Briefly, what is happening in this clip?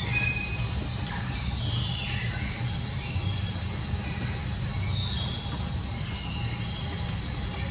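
Steady high-pitched drone of insects, unbroken throughout, with scattered short chirps over it and a low steady rumble underneath.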